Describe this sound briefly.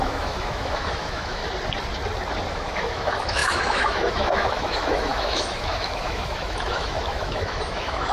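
Seawater lapping and splashing against concrete tetrapods, with a low wind rumble on the microphone.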